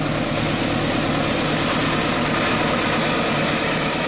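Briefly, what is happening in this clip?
Diesel-electric locomotive engine running as it hauls a train of tank wagons up toward the listener, growing steadily louder.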